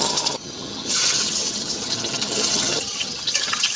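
Hot oil sizzling as food fries in a steel kadai. The sizzle jumps louder about a second in, as food goes into the oil, and eases near the end while it is stirred with a ladle.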